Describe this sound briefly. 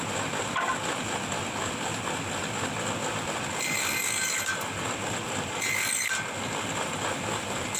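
Table-mounted circular saw running steadily.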